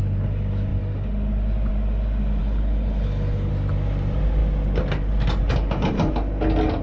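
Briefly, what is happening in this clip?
An engine running steadily.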